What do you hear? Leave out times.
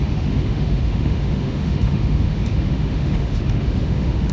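Jet airliner engines heard from inside the cabin: a steady low rumble while the plane taxis.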